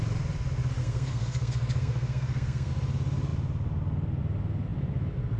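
Motorcycle engine running steadily while being ridden, with wind rush on the microphone that drops away about three and a half seconds in.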